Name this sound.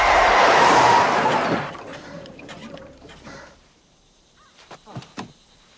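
car tyres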